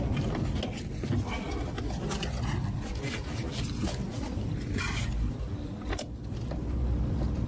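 Plastic wiring connector and ABS sensor cable being handled and pressed into place in a car's wheel well: soft rustling and small clicks, with one sharp click about five and a half seconds in, over a steady low rumble.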